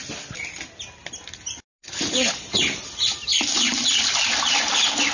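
A chicken clucking faintly while held in someone's hands. After a cut about one and a half seconds in, hot water is poured from a pot into a steel bucket, a steady rushing splash that is the loudest part.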